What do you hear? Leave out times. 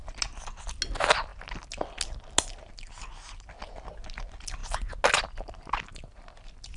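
Close-miked eating sounds of a woman eating fufu with okra soup, turkey meat and cow skin by hand: chewing and wet mouth smacks with irregular sharp clicks.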